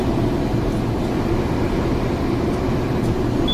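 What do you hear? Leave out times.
Steady road and engine noise of a car at highway speed, heard inside the cabin while driving through a tunnel, with a steady low hum.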